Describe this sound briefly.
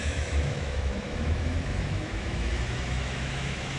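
Distant road traffic on an almost empty city street: a steady hiss with an uneven low rumble.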